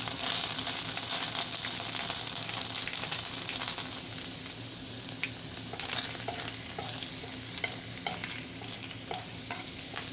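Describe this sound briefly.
Bacon strips sizzling in a nonstick frying pan, with chopsticks tapping and pushing them about.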